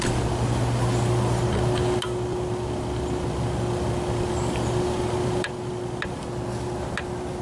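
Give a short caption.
A steady low hum with about six sharp, isolated clicks scattered through it.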